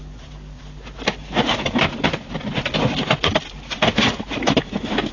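Handling noise of a mesh net being pulled over a BB target's frame: soft rustling with scattered sharp clicks and taps, starting about a second in.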